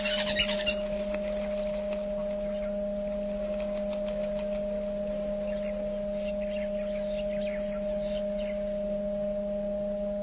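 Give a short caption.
A steady low electrical hum with a higher steady tone above it, over which birds chirp.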